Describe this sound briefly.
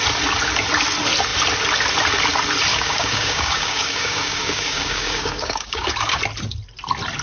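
Tap water running into a steel bowl while hands rub and rinse pieces of fish, splashing in the water.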